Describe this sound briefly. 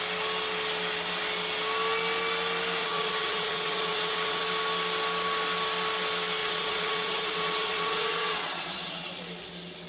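Small handheld high-speed rotary tool grinding and sanding an oak walking stick, running with a steady high whine.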